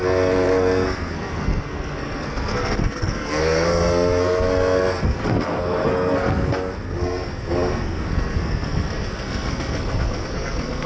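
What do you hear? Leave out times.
Gilera Runner SP scooter engine running under way in traffic.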